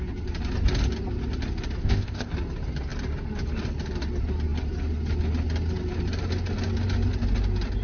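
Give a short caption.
John Deere tractor with a front-end loader driving along a rough dirt track, heard from inside the cab: the engine runs steadily under many small rattles and knocks.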